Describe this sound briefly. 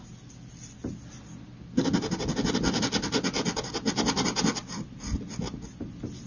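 Pastel pencil scratching and rubbing across textured paper in many quick strokes.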